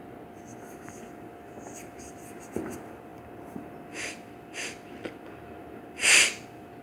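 A cat sniffing closely at a windowsill: several short, airy sniffs, then one louder snort near the end. A faint steady hum runs underneath.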